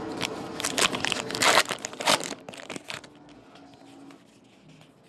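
A foil trading-card pack being torn open and its wrapper crinkled, a dense crackling with the loudest rips about one and a half seconds in. It dies away about two and a half seconds in.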